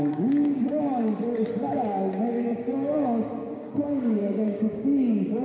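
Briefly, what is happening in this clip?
A man talking without pause, calling the basketball play.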